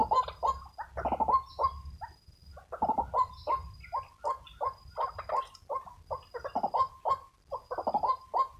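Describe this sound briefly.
White-breasted waterhen calling.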